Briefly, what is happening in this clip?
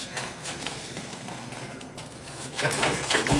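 Two people sparring light-contact kung fu: irregular footsteps and scuffs on foam mats and occasional light strikes, with short vocal sounds from the fighters.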